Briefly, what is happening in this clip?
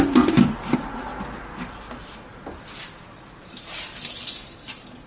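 Irregular knocks and clicks of a lid being set and shifted on a Ninja slow cooker's pot, with a few loud knocks early on and a cluster later.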